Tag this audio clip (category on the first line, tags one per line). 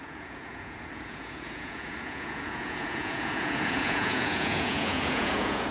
Sound effects > Vehicles
car
field-recording
tampere